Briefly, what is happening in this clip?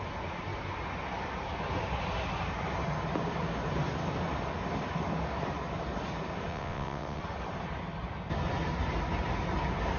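Steady rumble and rush of an express train running at speed, heard from inside a closed passenger coach.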